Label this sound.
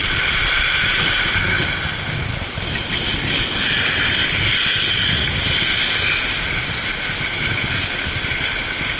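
skis on snow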